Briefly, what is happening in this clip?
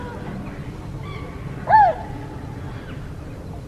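Wild birds calling.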